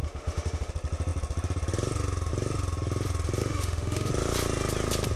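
Royal Enfield Bullet 350's single-cylinder engine running, its separate thumps plain at first, then quickening into a steadier note as the revs rise about one and a half seconds in. Scattered clicks and rattles come over the last few seconds.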